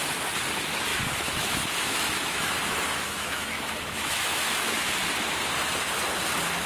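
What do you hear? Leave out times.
Small waves washing onto the beach, with wind buffeting the microphone.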